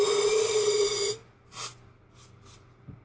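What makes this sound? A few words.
aerosol spray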